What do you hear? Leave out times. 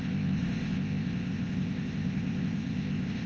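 Washing machine drum spinning at a constant speed, heard from inside the drum: a loud, steady hum with several steady low tones.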